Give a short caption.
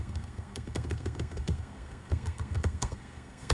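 Typing on a computer keyboard: irregular runs of keystroke clicks with short pauses between them.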